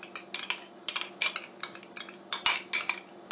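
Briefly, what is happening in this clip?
A metal spoon clinking and tapping against a glass mixing bowl and the sour cream container as sour cream is scooped out.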